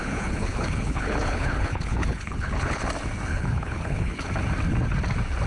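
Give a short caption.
Wind rushing over the microphone of a camera riding on a mountain bike as it descends a trail, with steady tyre rumble and frequent short rattles and knocks from the bike over rough ground.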